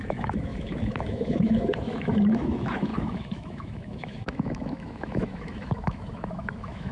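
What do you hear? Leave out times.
Muffled underwater water noise as swimmers move through the water: a low rushing and bubbling, broken by irregular knocks and clicks.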